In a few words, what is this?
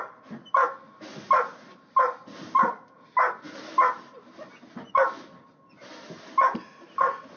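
dog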